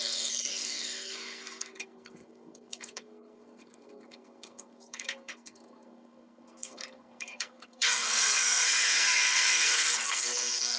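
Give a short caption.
Abrasive chop saw cutting steel flat bar.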